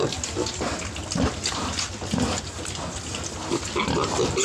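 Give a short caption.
A pen of young Large White × Landrace crossbred piglets grunting.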